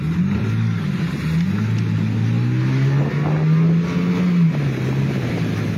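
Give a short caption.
Small motorboat's engine running.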